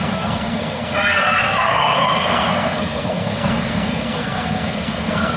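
Bumper cars running on the rink floor, a steady low rumble, with a high-pitched voice calling out for about two seconds, starting about half a second in.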